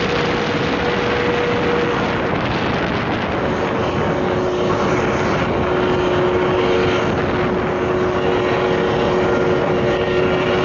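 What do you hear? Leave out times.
Steady noise of trains at a station.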